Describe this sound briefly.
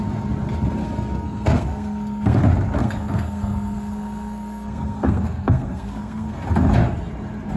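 Rear-loader garbage truck working a recycling pickup: the engine runs steadily with a constant whine above it while recyclables are dumped into the hopper, with repeated loud clattering crashes.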